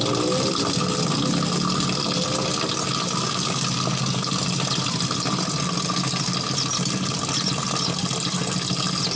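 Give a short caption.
Guinea pig chewing a piece of cucumber held up to its mouth: a dense, continuous run of small wet crunches.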